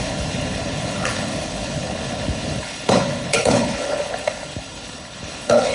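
Pork deep-frying in oil in a metal pot, sizzling steadily, while a metal utensil stirs it and knocks sharply against the pot three times about three seconds in and once more near the end.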